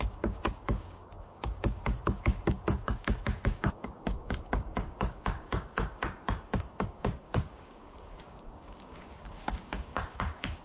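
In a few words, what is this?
wood knocking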